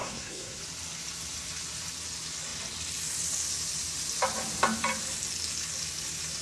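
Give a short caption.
Steak sizzling in its pan in the oven.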